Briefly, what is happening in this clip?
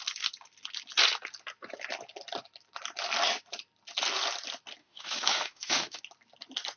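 Sealed trading-card packs and their box wrapping being torn open and crinkled by hand, in irregular bursts of crackling and tearing with short pauses between.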